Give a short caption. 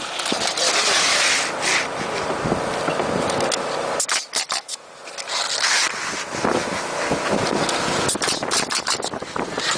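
Pneumatic coil roofing nailer driving nails into asphalt shingles.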